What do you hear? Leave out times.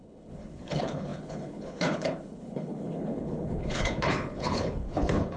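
Old objects being picked up, moved and set down on a wooden tabletop: irregular knocks, scrapes and rubbing of rusty metal, glass and stiff leather on wood.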